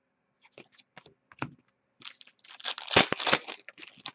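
Upper Deck hockey trading cards being handled and slid against one another in the hand: a few light ticks, then about two seconds of dense rustling and flicking.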